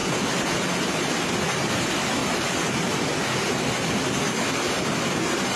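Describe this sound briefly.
Steady rushing of a shallow rocky stream, its level shifting at a few points.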